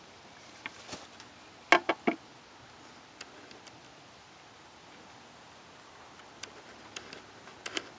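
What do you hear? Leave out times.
Scattered sharp clicks and knocks over a faint steady hiss.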